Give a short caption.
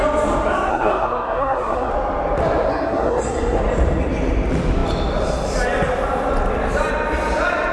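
Voices calling out across a large indoor sports hall, with the thuds of a futsal ball being kicked and bouncing on the court floor.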